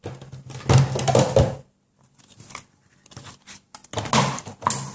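Die-cutting plates, a thin metal die and a freshly cut cardstock piece being taken apart and handled: irregular rustling and handling noise, in a burst about a second in and again near the end.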